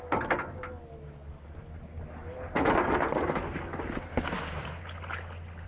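Komatsu PC200 excavator's diesel engine running with a steady low hum and a steady whine. About two and a half seconds in, a loud crackling rush of broken ice and slush crunching lasts a second or so, with a few sharp cracks.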